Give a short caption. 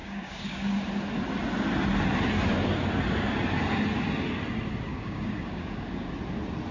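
Electric trains running through the station: the rumble and wheel noise of an SNCB double-deck train and a class 27 electric locomotive.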